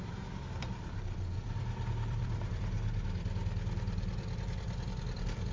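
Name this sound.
engine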